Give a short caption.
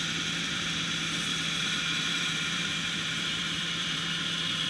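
Vintage Claas combine harvester running steadily close to the microphone.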